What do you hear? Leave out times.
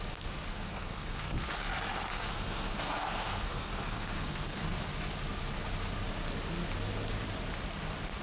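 A motor vehicle engine idling steadily with a low hum, under a constant hiss of rain.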